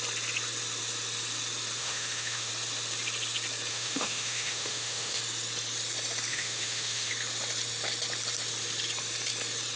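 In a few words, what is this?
water tap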